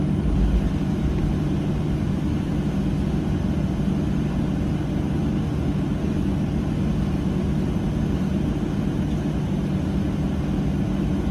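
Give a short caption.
Cabin noise of a Boeing 737-700 taxiing after landing: its CFM56-7B turbofans idling as a steady hum with a few even low tones.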